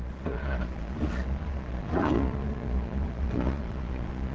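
A few knocks and clatters of wooden boards being handled on a table saw's metal top, the loudest about two seconds in with a short ringing tail and a fainter click later. A low steady hum runs underneath.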